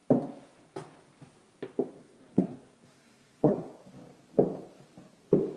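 Footsteps on a bare, unfinished floor, about one step a second, each a sharp knock that echoes briefly in the empty drywalled rooms.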